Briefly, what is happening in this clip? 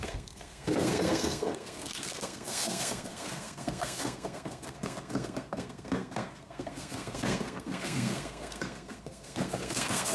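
Cardboard router packaging being handled on a table: the boxes slide, scrape and knock, with irregular rustles and thuds throughout.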